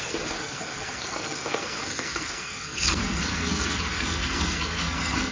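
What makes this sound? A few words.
water tap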